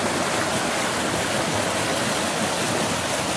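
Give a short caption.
Fast-flowing stream rushing through a narrow earthen channel over stones, a steady, even rush of water.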